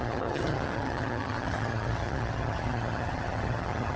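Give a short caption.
A steady low mechanical hum, with a few sharp clicks and knocks.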